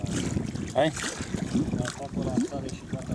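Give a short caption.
Wind buffeting the microphone and choppy water lapping around a small fishing boat, a steady rough rumble.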